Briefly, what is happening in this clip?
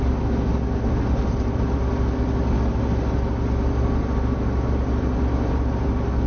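Opel Blazer cruising at a steady 115 km/h, heard from inside the cabin: constant engine drone mixed with road and wind noise, with no change in pitch or level.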